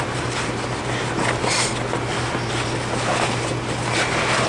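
Soft rubbing and wiping of a hand-held applicator pad working polish over a polished aluminum truck wheel, with one light click a little over one and a half seconds in, over a steady low hum.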